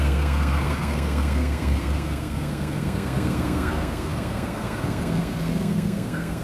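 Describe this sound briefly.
Heavy road traffic passing close by.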